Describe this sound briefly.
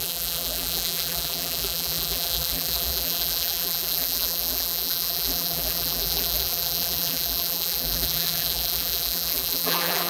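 Steady hiss that does not change.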